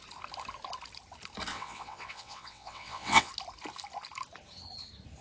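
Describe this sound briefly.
Water splashing and dripping as small fish are rinsed and sorted by hand in a basin of muddy water.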